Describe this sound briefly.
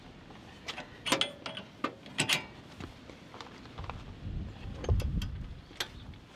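Irregular ratchet clicks and metal clinks from a breaker bar working the forcing screw of a ball joint press, pressing an old ball joint out of a Jeep Wrangler JL's front steering knuckle.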